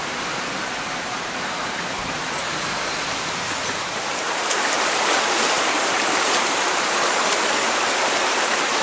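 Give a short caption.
Shallow, rocky stream running over stones, a steady rush of water.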